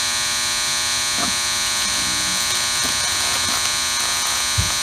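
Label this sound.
microwave transformer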